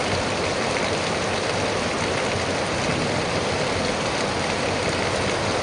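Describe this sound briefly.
Steady rain falling, an even hiss that holds level throughout with no thunder.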